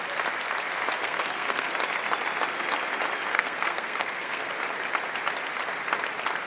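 Audience applauding, a dense steady clapping that drops away quickly near the end.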